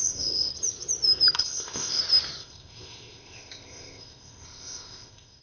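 A small songbird singing a quick series of high, downward-slurred notes, about eight in two and a half seconds, then fainter notes for a few more seconds.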